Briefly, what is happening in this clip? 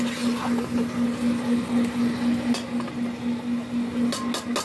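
Metal spoon stirring and scraping raw chicken pieces around an aluminium cooking pot, with repeated clinks against the pot's sides, over a steady low hum.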